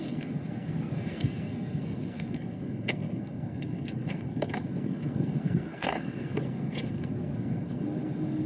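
Sharp clicks and clinks of hand tools and small plumbing fittings being handled and set down, about half a dozen, the loudest about five and a half seconds in, over a steady low hum.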